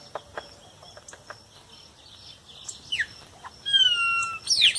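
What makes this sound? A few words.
woodpecker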